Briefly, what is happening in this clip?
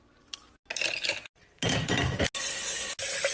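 Quick succession of short kitchen sounds: clinks and scrapes of glass and dishware, cut off abruptly one after another.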